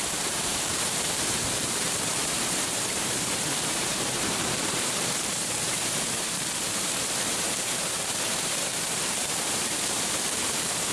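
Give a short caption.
Hail and torrential rain pelting down on a street, a loud, steady, dense hiss with no letup.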